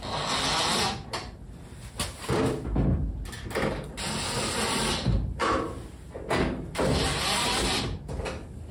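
Cordless driver with a T20 security Torx bit running in about four short bursts, each a second or so long, driving screws into a microwave's sheet-metal outer case. Sharp clicks and knocks of bit and case fall between the bursts.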